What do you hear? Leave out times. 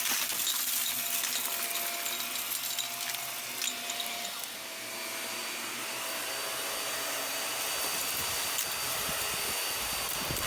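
Shark upright vacuum cleaner running on carpet, its motor holding a steady whine while it sucks up a pile of dry debris. Scattered clicks and rattles of bits being drawn into the canister sound over it.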